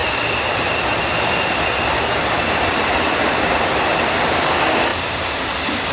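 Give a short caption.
Model trains running on a layout: a steady rattle of small wheels on track with a thin high whine.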